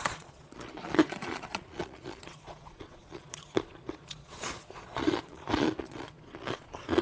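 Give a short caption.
Soft crackly crunching of colored shaved ice as it is bitten and chewed and handfuls are pulled from the tray, in irregular bursts.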